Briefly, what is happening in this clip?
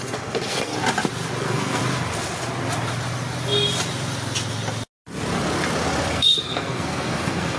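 Street traffic running steadily, with short car-horn toots, and sharp clinks of steel ladles against serving pots and plates.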